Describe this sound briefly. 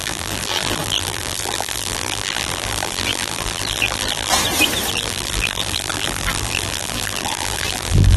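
Chicks and ducklings peeping faintly and scattered, with light ticks of beaks pecking feed in a metal bowl. A few low thumps stand out.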